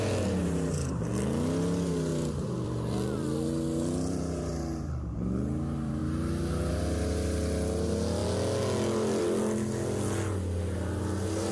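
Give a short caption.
Airboat's 383 big-block Chevy V8 driving its propeller, running loud, with the throttle easing off and opening up again several times before holding at a higher, steady pitch.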